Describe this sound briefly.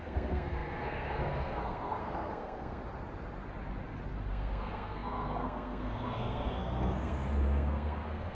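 Car road noise.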